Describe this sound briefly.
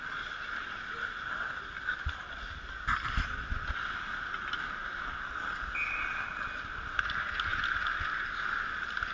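Ice hockey play on the rink: a steady hiss of skates on the ice, broken by a few scattered sharp clacks of sticks and puck.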